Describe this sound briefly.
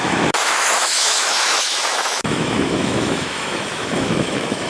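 Steady rush of wind and road noise from riding a bicycle at speed along a bike path.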